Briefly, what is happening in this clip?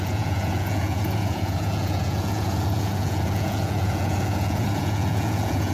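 Malkit 997 combine harvester running while cutting wheat: a steady, loud engine and threshing-machinery drone with a low hum underneath.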